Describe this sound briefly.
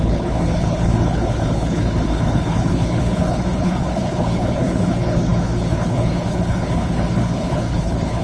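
Kubota M6040S tractor's diesel engine running steadily under load, pulling a rotary tiller through flooded paddy mud.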